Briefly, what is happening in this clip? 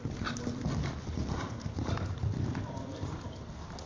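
Hoofbeats of a horse cantering on sand footing.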